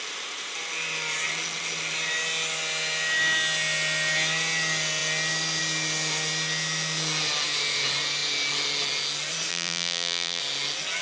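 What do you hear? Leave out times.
Bosch 800-watt angle grinder with a 1 mm steel slitting disc cutting into the Barronium composite-armoured bar of a Litelok X1 Moto D-lock: a continuous loud grinding whose motor pitch drops as the disc bites.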